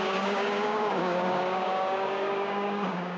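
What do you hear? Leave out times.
Nissan VK45DE 4.5-litre V8 of an Oreca 03R LMP2 race car accelerating hard out of a corner.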